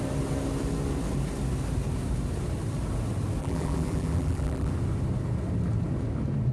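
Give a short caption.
2013 BMW M3's V8 engine heard from inside the cabin during a track lap.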